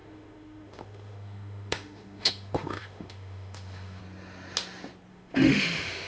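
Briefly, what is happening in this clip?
Handling of a thin plastic cup and wooden toothpicks: scattered light clicks and taps.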